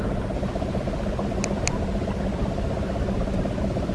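Bow-mounted electric trolling motor running steadily, pushing the boat along with an even hum. Two short high ticks sound a little under two seconds in.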